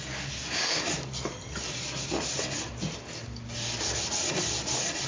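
A laminated wooden rifle stock, wet with denatured alcohol, is scrubbed by hand in quick, irregular rubbing strokes as the softened shellac finish comes off.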